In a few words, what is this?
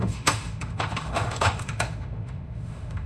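bowl and egg carton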